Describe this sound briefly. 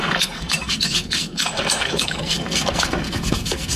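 Hard seashells being scraped clean by hand.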